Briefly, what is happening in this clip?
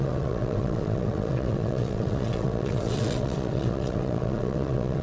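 Steady low background hum.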